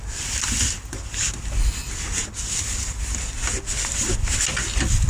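Rubbing and scraping with scattered small clicks as a hand works a rubber coolant hose and its Jubilee clip off the heater valve in a cramped engine bay.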